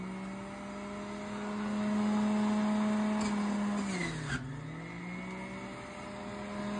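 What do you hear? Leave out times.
Centrifugal juicer's motor running at high speed and shredding fruit.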